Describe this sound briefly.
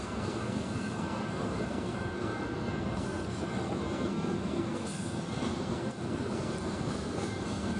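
Covered hopper cars of a freight sand train rolling steadily past, with a continuous rumble and wheels clacking over the rail joints. A thin steady high tone rings over the noise.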